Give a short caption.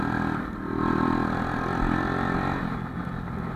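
Honda CG single-cylinder four-stroke motorcycle engine under way.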